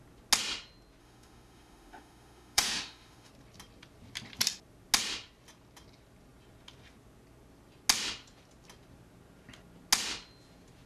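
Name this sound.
air rifle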